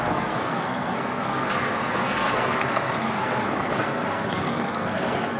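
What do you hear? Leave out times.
Diesel engine of a 2002 MAN 12.223 bus running steadily under way, with road and tyre noise, heard from the driver's cab.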